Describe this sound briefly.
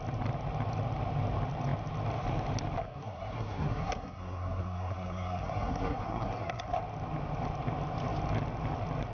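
Wind buffeting the microphone of a bike-mounted action camera, with road-bike tyres rolling on asphalt: a steady low rumble.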